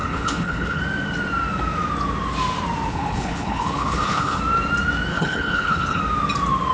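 Emergency vehicle siren wailing, its pitch rising and falling slowly, about one full cycle every four seconds.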